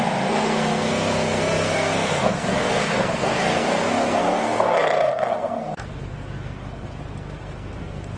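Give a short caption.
Off-road trial buggy's engine revving hard as it climbs a steep slope, the pitch rising and falling as the driver works the throttle.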